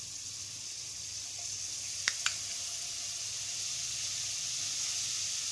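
Butter melting and sizzling in a hot pan: a steady hiss that grows slightly louder, with two sharp clicks a moment apart a little over two seconds in.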